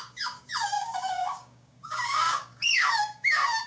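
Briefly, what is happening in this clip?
French Bulldog puppy whining.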